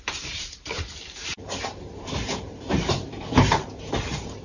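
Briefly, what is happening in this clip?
Footsteps and small knocks and thuds of a person moving about a small room and on a wooden staircase, irregular and fairly quiet, with a couple of louder knocks.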